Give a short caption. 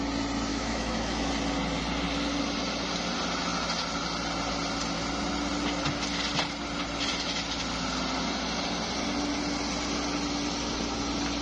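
Caterpillar E120B crawler excavator's diesel engine running steadily under work, with a strong even drone, and a few sharp knocks as the bucket works among broken rock.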